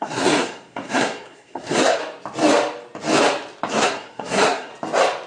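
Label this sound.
wood gouge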